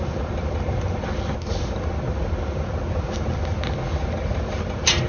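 A steady low background hum with faint rustles, and one sharp short click about four and a half seconds in.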